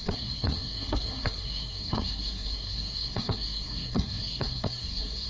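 Crickets chirring steadily, with a dozen or so footsteps as uneven knocks over them.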